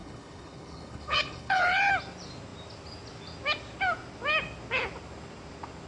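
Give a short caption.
Indian ringneck parakeet vocalising.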